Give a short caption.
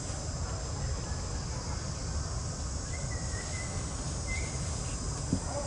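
Steady high-pitched chirring of insects in the forest trees, with a few scattered faint clicks.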